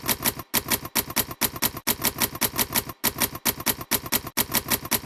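Manual typewriter keys striking in a quick, even run of clicks, about six or seven a second, with a few brief breaks between words.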